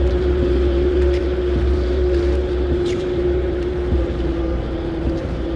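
Ambient drone passage of atmospheric black metal: a deep steady rumble under a held tone that steps a little lower in pitch a few times, over a wash of noise.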